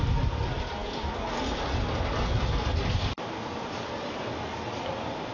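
Outdoor street ambience: a steady wash of noise with a heavy, uneven low rumble. It cuts off suddenly about halfway through, leaving a softer, even hiss.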